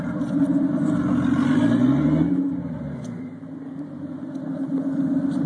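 Toyota 7M-GTE turbocharged inline-six in a 1985 Celica Supra, heard through its exhaust: the revs climb about two seconds in, fall away, and the engine settles back to a steady idle.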